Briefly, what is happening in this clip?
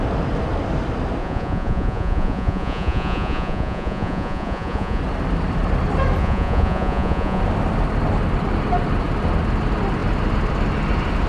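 Diesel tractors driving past in a procession, their engines making a steady low drone, with other road vehicles among them.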